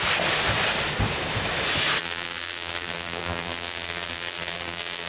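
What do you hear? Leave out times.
Dry grass rustling in irregular swells as it is handled and piled up by hand.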